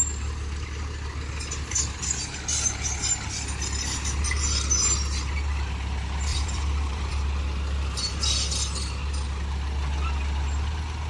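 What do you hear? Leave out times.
Small diesel dump truck's engine running as the truck drives slowly and turns while towing a flatbed trailer.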